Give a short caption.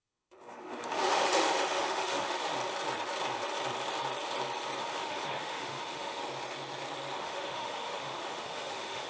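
Blendtec blender running its preset juice cycle, blending soaked cashews and water into cashew cream.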